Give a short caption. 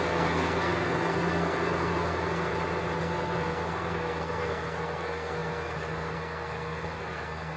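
Kubota M6040SU tractor's four-cylinder diesel engine running steadily under load while plowing.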